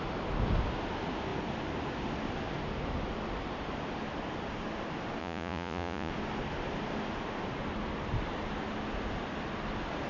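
Ocean surf washing steadily on the beach, with wind on the microphone. There is a brief low buffet about half a second in and another near the end.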